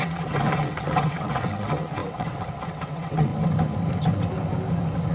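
Washing machine spin-dryer motor running with a steady hum and scattered rattling clicks, a cluster of clicks right at the start.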